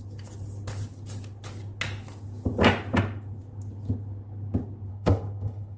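Hand-shuffling a deck of oracle cards: a run of quick soft card clicks, then cards slapped down on the table with a few sharper taps about two and a half and four and a half seconds in.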